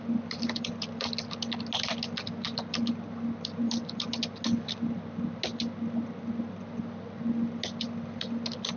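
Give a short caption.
Computer keyboard typing: quick runs of keystrokes with short pauses between them, over a steady low hum.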